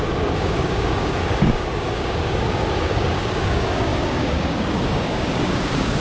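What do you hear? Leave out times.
Waterfall and rapids on the Gooseberry River rushing: a steady, loud wash of water noise.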